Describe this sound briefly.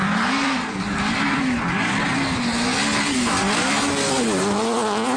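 Rally cars at full throttle on a gravel stage, each engine climbing in pitch and dropping back at every gear change as it passes.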